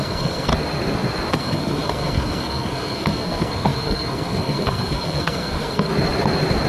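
A steady high-pitched insect drone holding one thin tone, with sharp clicks or snaps at irregular intervals, roughly one a second.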